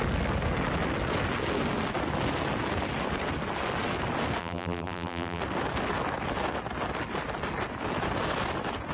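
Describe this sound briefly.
Wind rushing over the microphone from a fast-moving passenger train, over the steady running noise of the coaches on the track.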